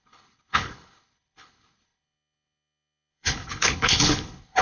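Sheet of A4 paper rustling and being creased by hand as it is folded in half: one short rustle about a second in, then a cluster of rustles and scrapes near the end.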